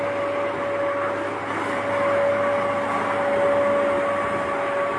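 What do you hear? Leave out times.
A fire truck's machinery gives a steady high-pitched whine, holding one pitch.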